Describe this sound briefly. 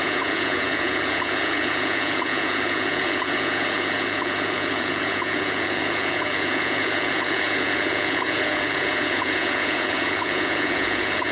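Steady shortwave static and hiss from a National Panasonic 4-band radio-cassette receiver tuned to 15 MHz, the time-signal frequency, with a thin steady whistle running through the noise.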